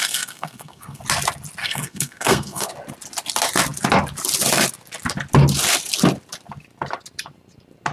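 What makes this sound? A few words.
plastic wrap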